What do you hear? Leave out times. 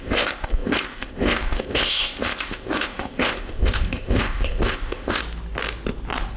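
Raw basmati rice grains crunched between the teeth in rapid, continuous chewing, a dense run of sharp crisp cracks.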